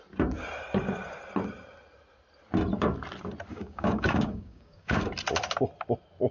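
Husqvarna 44 chainsaw being worked by hand: a run of sharp mechanical clicks and clunks in several groups, with ratchet-like clicking.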